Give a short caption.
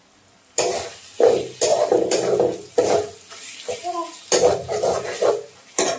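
Steel spatula scraping and clanking against a steel wok while spice powder is stirred into fried onions.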